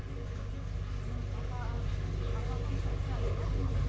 Trakai, Lithuania, listening in tube
small microphones in some ventilating tube going underground